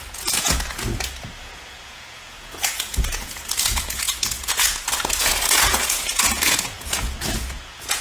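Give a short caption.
Foil wrappers of trading-card packs crinkling and tearing as they are opened by hand, in irregular spurts with two short lulls.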